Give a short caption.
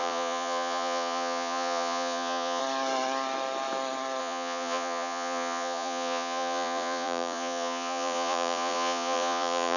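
Small gas engine of a walk-behind mower running steadily at a nearly constant pitch as it is pushed through grass.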